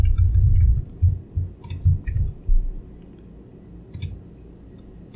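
Sparse typing on a computer keyboard: a handful of separate key clicks spread out about a second apart, with low thumps in the first second.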